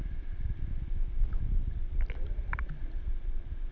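Low, steady underwater rumble of water moving around the camera, with a faint steady hum under it and a few brief high squeaks in the middle.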